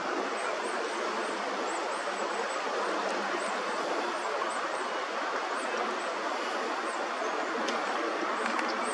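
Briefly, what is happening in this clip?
Steady rushing outdoor background noise.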